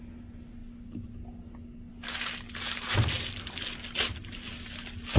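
Plastic wrap crinkling as a wrapped block of clay is handled and moved across a table, starting about one and a half seconds in, with a dull thud of the clay block about two and a half seconds in.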